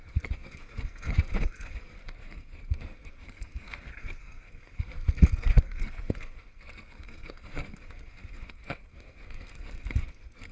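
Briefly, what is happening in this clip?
Downhill mountain bike running down a rough dirt trail, heard close up from a camera worn by the rider: a steady low rumble broken by irregular knocks, clatter and thumps from the tyres and suspension hitting roots and rocks, coming in heavier clusters at times.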